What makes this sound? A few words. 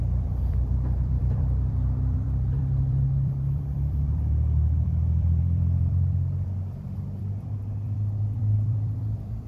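vehicle engine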